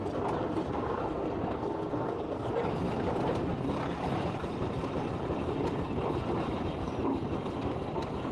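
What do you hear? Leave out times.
Antique tractors running as they pass by, a loud, steady mechanical running noise with no clear rhythm.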